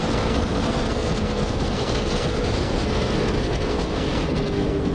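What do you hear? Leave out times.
Yamaha MT-10's crossplane inline-four running through a LeoVince decat exhaust while riding.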